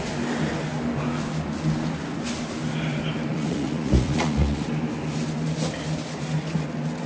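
Indoor room tone with a steady low hum, plus rubbing and knocking from a handheld phone being carried between rooms. A low thump comes about halfway through.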